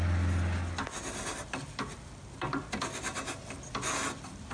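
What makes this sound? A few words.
cutting tool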